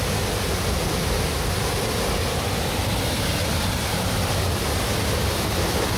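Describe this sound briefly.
Steady rush of water from the Harvalem waterfall, which is in good flow.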